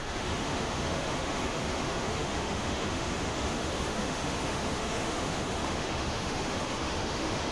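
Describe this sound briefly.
Helicopter in flight heard from inside the cabin: loud, steady noise of rotor and engine.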